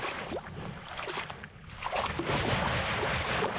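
Creek water sloshing through a hand-held mesh sifter of dug sand and gravel as it is swished underwater to wash the sand out. The splashing comes in two swells, easing off for a moment about a second in.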